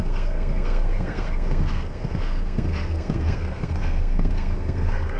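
An Irish Sport Horse galloping on grass turf: a quick, steady rhythm of muffled hoofbeats as it passes close by.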